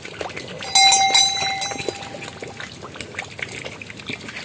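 Cattle bell clanking in a quick run of strikes about a second in, each leaving a ringing tone that fades, then a few fainter clinks.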